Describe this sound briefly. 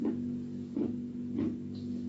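Close-up mouth sounds of a mouthful of chalky edible clay being chewed and smacked.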